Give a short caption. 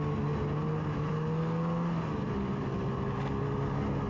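Ski-Doo snowmobile engine running under way.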